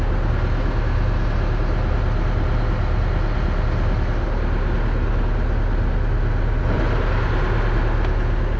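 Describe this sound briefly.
Towboat's engine running steadily at low speed while towing, a loud, unbroken drone.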